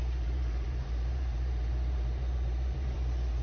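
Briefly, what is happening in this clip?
Construction machinery at a demolition site running with a steady, loud, low engine drone, and a few faint clicks over it.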